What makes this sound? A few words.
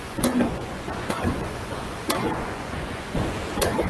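computer mouse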